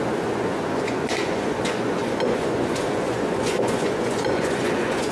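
A metal spoon scooping crab meat out of a plastic tub into a mixing bowl, with several light clinks and scrapes as the spoon knocks the tub and bowl.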